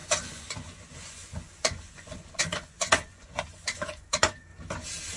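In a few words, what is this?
stirring pot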